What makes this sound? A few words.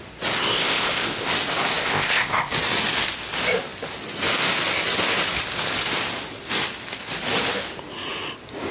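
bubble wrap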